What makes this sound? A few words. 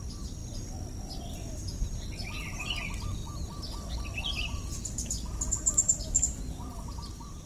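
birds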